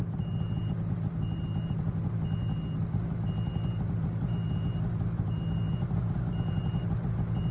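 Snowmobile engine idling with a steady low hum, and the sled's reverse warning beeping in one high, even tone about once a second: the machine is in reverse gear.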